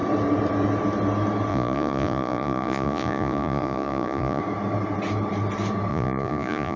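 Kangeki-kun portable spot cooler running: a steady mechanical hum from its compressor and fan, with a thin steady whine above it and a few faint ticks.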